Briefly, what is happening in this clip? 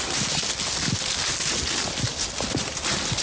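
Footsteps of a person and a pig's hooves crunching through dry fallen leaves and pine needles, a rapid irregular crackle of steps.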